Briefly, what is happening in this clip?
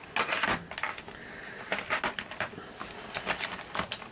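Plastic clicks and clatters from handling a clear plastic tray of Gelatos colour sticks and a metal palette knife, with a stick taken out of the tray. Scattered sharp knocks.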